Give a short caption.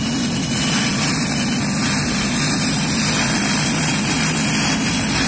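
Helicopter's turbine engines running on the ground, a steady loud rush with a thin high whine that climbs slightly in pitch.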